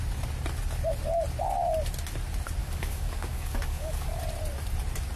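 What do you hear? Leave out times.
Spotted dove cooing.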